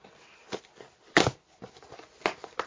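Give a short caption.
Cardboard shipping box being torn open by hand, without scissors.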